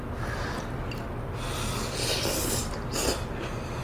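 A person eating spicy malatang draws in a long, noisy breath about one and a half seconds in, then a shorter one about three seconds in.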